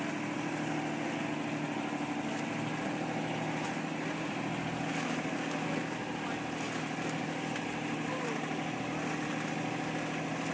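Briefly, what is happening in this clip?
Boat engine running steadily, a constant drone with a few steady hum tones that shift slightly in pitch a couple of times.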